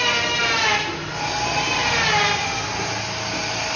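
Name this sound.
livestock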